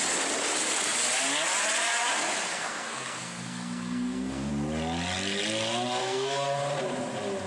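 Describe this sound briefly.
Audi R8 GT Spyder's V10 engine revving while standing: after a rushing noise, one long rise in pitch, a short idle.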